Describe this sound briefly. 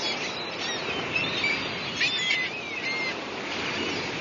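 Nature soundscape.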